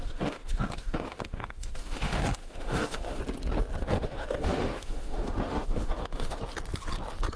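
Close-miked crunching and chewing of a block of ice coated in passion fruit pulp, a rapid, continuous run of crisp, crackly crunches.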